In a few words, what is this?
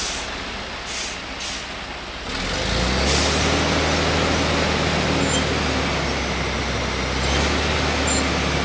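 tractor engine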